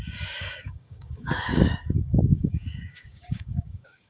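Strong wind buffeting the microphone in irregular gusts, a deep rumbling that swells and drops. Two brief higher-pitched sounds cut through it, one just after the start and one around one and a half seconds in.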